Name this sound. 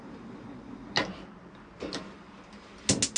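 oven door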